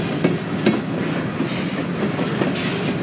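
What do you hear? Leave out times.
Freight train cars rolling past with a steady rumble and frequent sharp clicks as the wheels cross rail joints.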